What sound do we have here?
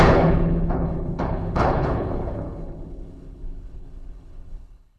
Sound effects > Objects / House appliances
Bomb shelter door bumping into wall 1
In the basement of our apartment building, there is a bomb shelter with heavy metal doors, kind of like submarine doors. This is the sound of it bumping into the wall.
closing, door, doors, heavy, metal, opening, shelter